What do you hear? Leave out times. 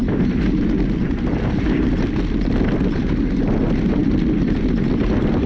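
Mountain bike riding over a rough trail: loud, steady wind buffeting on the microphone with a continuous clatter and rattle of the bike.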